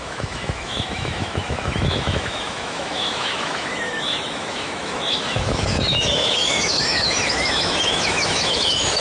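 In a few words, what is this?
bird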